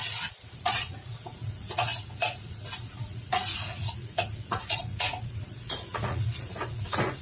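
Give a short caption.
Metal spoon stirring grated fresh coconut in hot ghee in a stainless steel pan, with irregular scrapes and clinks of spoon on steel and a light sizzle, over a low steady hum.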